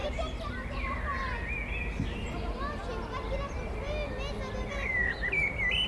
A Serrières en allant vers la via Rhôna passage de jeunes cyclistes en écoutant les merles.